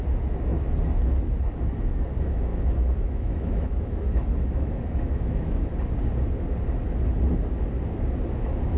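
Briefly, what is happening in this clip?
Alishan Forest Railway train running on the mountain line, a steady low rumble of the moving train that holds even throughout.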